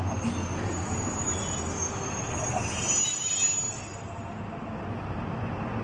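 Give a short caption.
Electric suburban train running on the rails.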